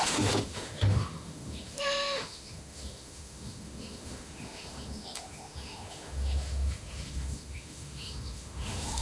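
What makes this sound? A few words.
water pouring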